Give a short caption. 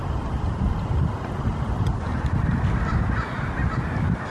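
Outdoor ambience at a golf driving range: a gusty low rumble on the microphone, with a few sharp clicks of golf balls being struck.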